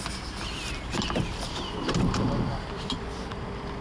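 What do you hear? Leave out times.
Clicks, rattles and a few heavier thumps from a car's front seat being handled and moved inside the cabin of a Mitsubishi Colt hatchback, over a low steady hum.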